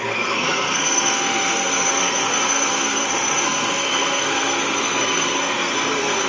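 Kirby Avalir vacuum cleaner's motor switching on, whining up to speed within about half a second and then running steadily with a high whine. Its floor nozzle is pressed against a cardboard box, sucking on it.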